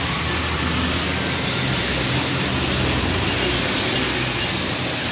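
Steady background rumble under a constant hiss, with a low drone that swells slightly around the middle.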